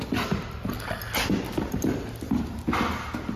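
Footfalls of a dog and a person on rubber matting: a run of irregular soft thuds and scuffs, several a second, as the dog bounces and trots alongside the walking handler.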